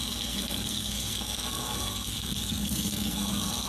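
Steady stream of water from a kitchen faucet's spray head pouring over a wet dog's coat and splashing into a stainless steel sink.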